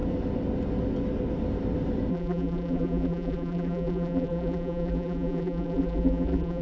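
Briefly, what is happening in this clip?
V100 diesel locomotive running steadily with its engine drumming under the rumble of the wheels on the rails. A high-pitched wheel squeal.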